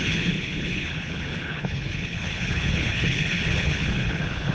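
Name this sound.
wind noise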